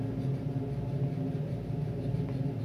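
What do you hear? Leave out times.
Steady low hum from an unseen running machine, with the faint scratching of a wax crayon being rubbed back and forth on paper.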